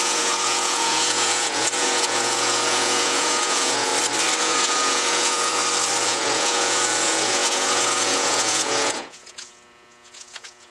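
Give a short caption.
Small benchtop wood lathe running while a hand-held turning tool cuts the spinning wooden screwdriver handle: a steady scraping cut over the machine's steady hum.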